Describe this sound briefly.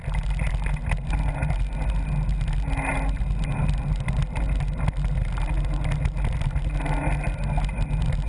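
Steady low wind rumble on the microphone of a camera moving fast along a dirt trail, with scattered rattles and knocks from riding over rough ground.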